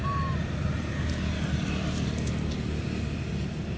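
A steady low rumble with a faint hum in it, like a motor running nearby. One brief high squeak comes just after the start.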